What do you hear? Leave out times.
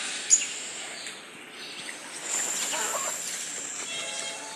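Hens pecking grain off a brick floor: scattered sharp taps of beaks.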